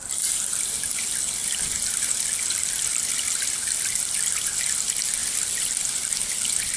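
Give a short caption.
Rainstick turned upright.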